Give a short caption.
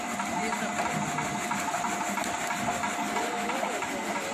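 Motor-driven chaff cutter running steadily with a constant whirring hum as green fodder is fed into its blades.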